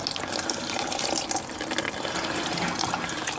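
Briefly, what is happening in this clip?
Water running out of a plastic water bottle holed by crossbow bolts, broken by about seven sharp thumps as a 50 lb pistol crossbow is shot and its bolts hit the bottle.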